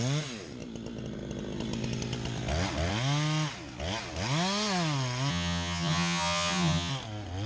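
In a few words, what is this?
chainsaw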